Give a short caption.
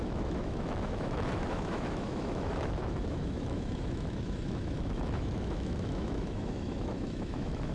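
A motorized bicycle's small engine running steadily at cruising speed, with heavy wind rushing over the microphone.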